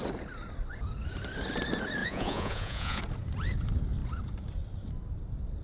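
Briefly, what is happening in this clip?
Radio-controlled monster truck's motor revving in about five separate bursts, each a whine rising and falling in pitch, as the wheels spin in snow: the truck is stuck on the snow pile.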